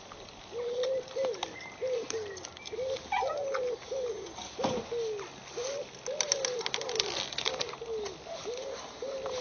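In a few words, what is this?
pigeon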